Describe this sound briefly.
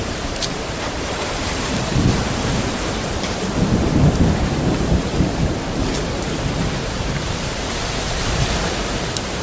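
Stormy water ambience.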